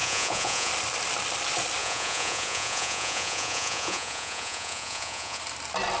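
Okra sizzling in hot oil in a stainless steel frying pan while it is stirred with a wooden spatula, with a few light taps. A sharper knock comes about six seconds in.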